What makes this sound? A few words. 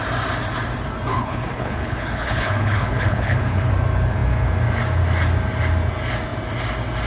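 hair clipper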